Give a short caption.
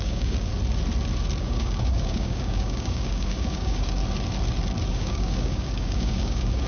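Steady heavy rain on a car's windshield and roof, mixed with tyre and road noise from a wet freeway, heard inside the cabin.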